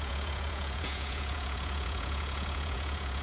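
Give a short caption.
Caterpillar 3126 inline-six turbo diesel idling steadily in a GMC C7500 truck.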